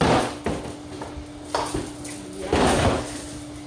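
Boxed toy packaging being handled and set down: two loud knocks about two and a half seconds apart, with smaller knocks and rustling of the boxes between, over a faint steady hum.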